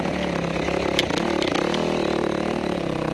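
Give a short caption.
Honda CRF250R's four-stroke single-cylinder engine running hard on board, the revs rising and falling over and over with the throttle and gear changes. A few sharp knocks are heard along the way.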